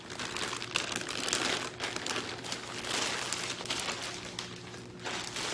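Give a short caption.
Thin clear plastic poly bag crinkling and rustling as it is handled, pulled open and the package inside lifted out.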